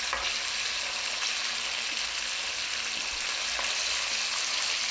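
Marinated chicken pieces sizzling steadily as they shallow-fry in hot oil on high flame, while a spatula works through the pan turning them, with one sharp knock shortly after the start.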